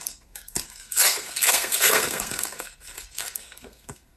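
Foil wrapper of a trading card pack being torn open and crinkled by hand: light rustles, then a loud crinkling tear about a second in that lasts about a second and a half before dying down to faint rustles.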